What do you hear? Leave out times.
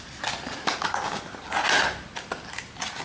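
Blind-box toy packaging opened by hand: crinkly wrapping being crumpled and torn.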